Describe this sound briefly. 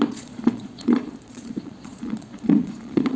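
Close-up chewing and crunching of a dry, medium-soft, dusty block of Orsk 'cream' edible clay.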